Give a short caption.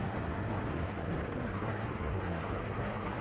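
Small stream cascading over a rock step into a pool.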